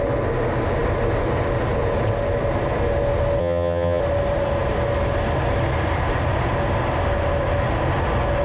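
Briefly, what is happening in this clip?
Jet engine and airflow noise heard inside the MiG-23UB's cockpit as the aircraft climbs out after takeoff. It is loud and steady throughout.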